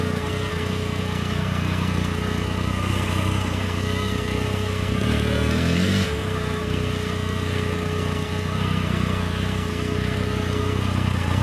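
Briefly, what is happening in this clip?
2008 Triumph Speed Triple's 1050 cc inline-three engine idling steadily.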